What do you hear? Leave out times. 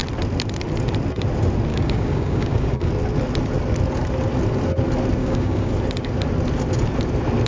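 Vehicle driving on a paved road, heard from inside the cabin: a steady engine and road rumble with frequent small rattling clicks.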